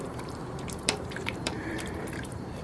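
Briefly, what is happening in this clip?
Wet cotton batik shirts being handled in a pot of hot water to work the beeswax out.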